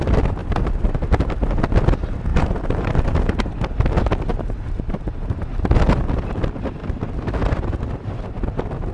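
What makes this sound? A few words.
wind noise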